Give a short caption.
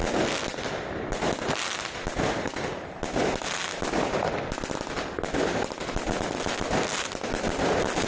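Fireworks and firecrackers going off.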